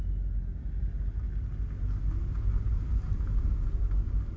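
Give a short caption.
Car driving on a road.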